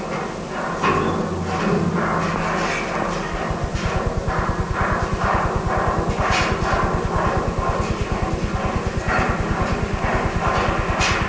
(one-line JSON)
{"title": "Maria Valeria Bridge, Sturovo-Esztergom, SK/HU", "latitude": "47.80", "longitude": "18.73", "altitude": "103", "timezone": "GMT+1"}